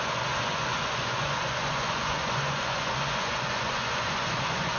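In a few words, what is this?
flowing water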